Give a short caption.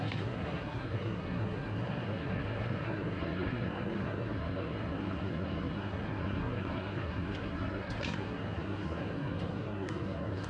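Steady rushing outdoor background noise with a few faint clicks.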